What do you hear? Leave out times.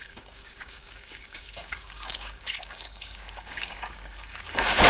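Hands gutting a large beluga sturgeon on a steel table: wet squelching and rubbing as the innards are pulled free, with scraping and small knocks.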